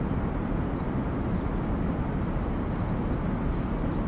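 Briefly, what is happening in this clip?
Steady low outdoor rumble of background noise, with faint, short, high bird chirps now and then.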